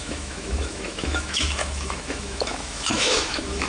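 A person chewing a mouthful of rice with fried egg and stir-fried cabbage, close to the microphone: soft wet mouth clicks, with short breathy noises about one and a half seconds in and again about three seconds in.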